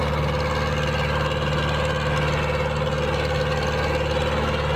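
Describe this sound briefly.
Powertrac Euro 60 tractor's diesel engine running steadily under load while pulling a single disc harrow through the soil.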